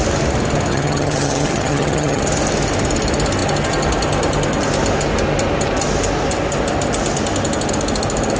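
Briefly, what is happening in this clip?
City street ambience: steady traffic rumble.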